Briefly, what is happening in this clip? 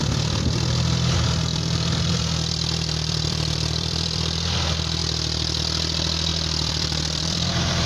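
John Deere 5050D tractor's three-cylinder diesel engine running steadily under load while it drives a rotavator through wet paddy soil.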